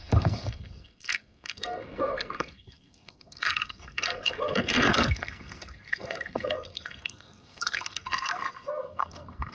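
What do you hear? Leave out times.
Water running and dripping off a wet pool skimmer net.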